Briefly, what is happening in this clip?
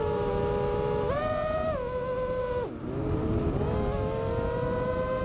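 Motors and propellers of a radio-controlled aircraft, heard from its onboard camera.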